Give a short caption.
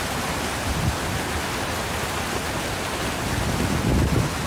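Flood-swollen mountain river rushing past, a steady churning-water noise mixed with rain.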